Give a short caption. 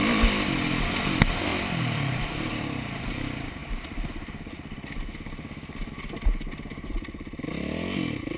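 2012 Kawasaki KX450F single-cylinder four-stroke motocross engine being ridden hard: quiet for the first moment.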